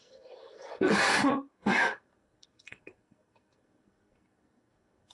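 A man coughing twice in quick succession about half a second in, after a brief low throat rumble.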